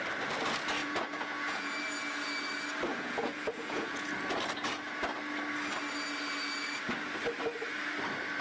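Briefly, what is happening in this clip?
Posch SpaltFix S-360 firewood processor running.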